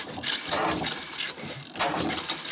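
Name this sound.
stationary engine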